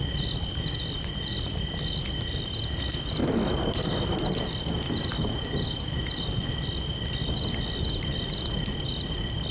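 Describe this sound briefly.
Campfire crackling with steady chirping crickets and a low rumble underneath.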